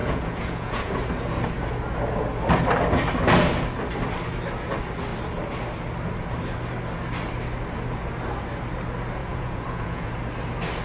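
Bowling alley lane noise: a steady rumble of balls rolling and pinsetter machinery with a constant hum. A louder clatter comes about two and a half to three and a half seconds in.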